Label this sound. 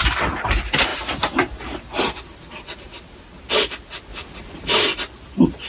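handling noise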